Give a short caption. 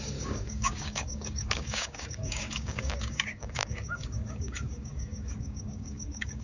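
Metal spoons clinking and scraping against a metal pan as food is eaten from it, in many short clicks.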